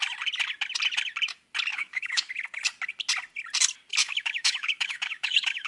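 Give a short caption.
Budgerigars warbling and chattering: a rapid, near-continuous stream of chirps, squawks and short clicks, with brief pauses now and then.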